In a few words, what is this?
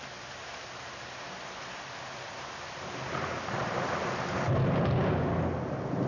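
thunderstorm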